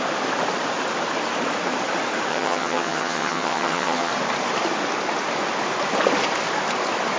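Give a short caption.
Shallow stream water running steadily over rocks.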